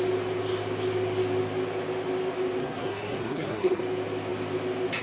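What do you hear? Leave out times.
Steady hum of ship's engine-room machinery.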